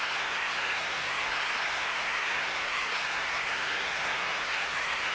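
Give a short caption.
Audience applauding steadily, with a faint low hum underneath.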